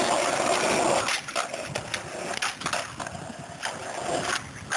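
Skateboard wheels rolling on concrete, loudest in the first second, with several sharp clacks of the board.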